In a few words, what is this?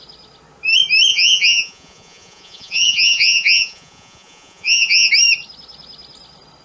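songbird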